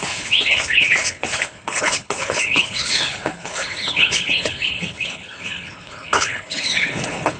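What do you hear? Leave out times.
A metal ladle scrapes and clicks against a metal wok as roasted sesame seeds are poured into hot jaggery syrup and stirred through.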